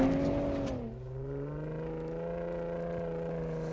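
Ford F-150 Raptor's high-output 3.5-litre twin-turbo EcoBoost V6 engine, loudest at first with the revs dropping over the first second, then running at a steady note.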